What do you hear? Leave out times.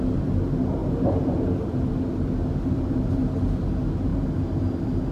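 Alstom-built Dubai Metro train running, heard from inside the car: a steady low rumble with a constant hum.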